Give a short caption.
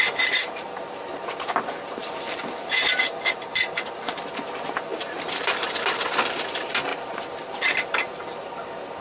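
Irregular metallic clanks, clinks and rattles of tools and jacking gear being handled as a car is jacked up to get its wheels off the ground.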